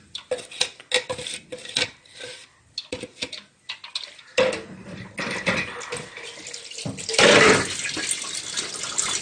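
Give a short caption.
Water in a kitchen: scattered drips and small splashes.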